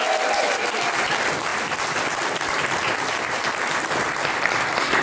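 Theatre audience applauding, a steady dense clapping.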